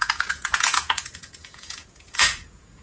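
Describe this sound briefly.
Clear plastic sheet being peeled off a fused Perler-bead piece and handled, crinkling and crackling in irregular bursts, with a few sharp clicks.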